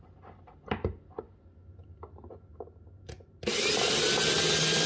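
A few light handling clicks, then about two-thirds of the way in a Ridgid 18-volt cordless drill/driver starts and runs steadily, drilling a shallow pilot hole up into the wooden bottom of a cabinet for an LED puck light's mounting screws.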